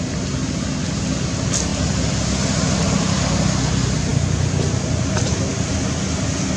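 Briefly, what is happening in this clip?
Steady low rumble and hiss of background noise, with a low hum running under it and a few faint ticks.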